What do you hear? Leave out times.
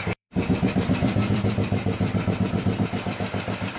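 1984 Royal Enfield Bullet's single-cylinder engine running.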